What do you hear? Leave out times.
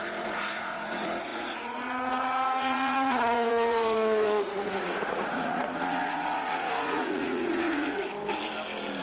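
The loud 7-litre Ford V8 of a Saleen S7-R GT1 race car running at racing speed, its pitch rising and falling through the gears.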